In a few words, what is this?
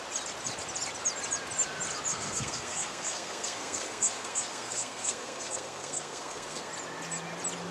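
animal calls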